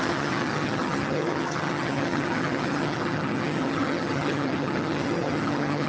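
Motorboat under way: a steady engine hum under the rush of water along the hull.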